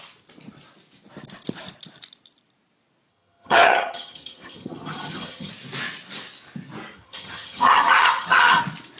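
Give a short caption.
Dogs barking in rough play.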